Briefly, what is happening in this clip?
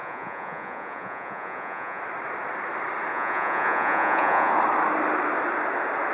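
Bombardier Flexity Classic low-floor tram passing.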